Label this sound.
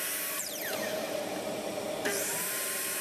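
miter saw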